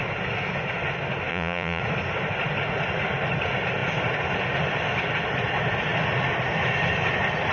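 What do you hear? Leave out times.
Narrow-gauge train running, a steady rumble that grows gradually louder as it draws nearer.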